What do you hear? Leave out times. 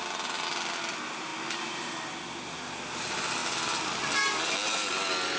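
A Hino dump truck's loud air horn, likened to a cruise ship's horn, sounds at length over its diesel engine as it climbs, its pitch bending up and down.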